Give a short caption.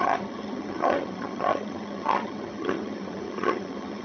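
Close-miked biting and chewing of dry grey clay chunks, a dry crunch.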